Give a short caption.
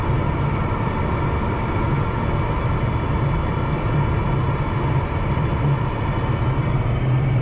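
Pilatus PC-24's twin Williams FJ44 turbofan engines running at taxi power, heard from inside the cockpit: a steady rumble under several steady tones.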